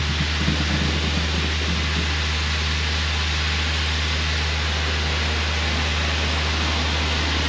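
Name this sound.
steam locomotive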